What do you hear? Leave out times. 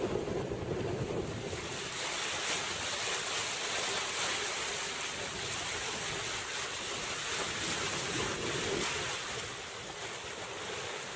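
Wind buffeting the microphone over water rushing and splashing along the hull of a small gaff-rigged sailing cutter under way.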